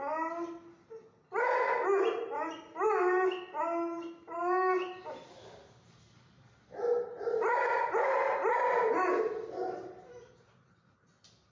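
Dog barking in quick, high-pitched runs, in three bouts, falling quiet about ten seconds in.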